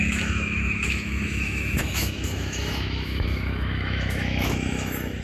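Wood fire burning in an open clay chulha, a steady low rumble with a few sharp clicks. The sound cuts off abruptly near the end.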